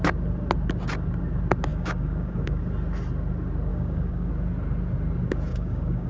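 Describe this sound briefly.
Steady low rumble inside a car with the windows up, the vehicle idling or creeping in traffic.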